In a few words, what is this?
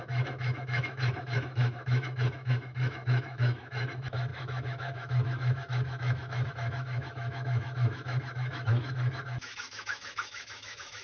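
file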